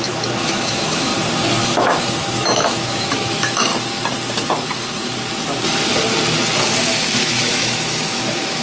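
Food sizzling as it fries in a pan or on a griddle, with a few sharp clinks and knocks of utensils. The sizzle grows louder about five and a half seconds in.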